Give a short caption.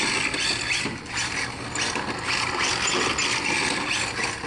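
Electric RC drift car's motor and gears whirring, rising and falling again and again as the car is driven back and forth and spun around.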